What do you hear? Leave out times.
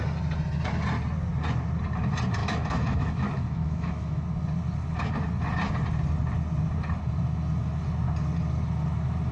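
Tata Hitachi excavator's diesel engine running steadily.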